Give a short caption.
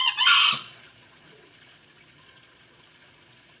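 Green junglefowl cock crowing.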